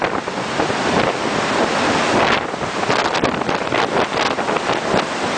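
Strong storm wind buffeting the microphone in uneven gusts, over the rush of rough seas breaking against the ship and the platform legs.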